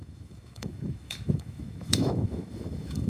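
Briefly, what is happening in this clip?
Wind rumbling on the microphone, with a few sharp clicks.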